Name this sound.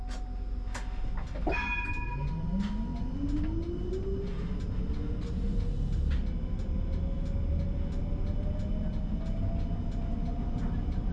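tram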